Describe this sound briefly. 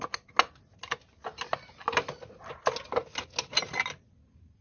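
Motorcycle roller chain clinking and rattling as it is worked by hand off the rear sprocket.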